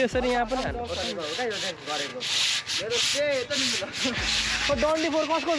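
Jacket fabric rubbing and brushing against the microphone in short rasping strokes, with a person's voice over it.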